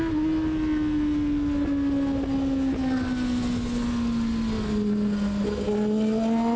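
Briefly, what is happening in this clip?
Motorcycle engine heard from the rider's seat on the move.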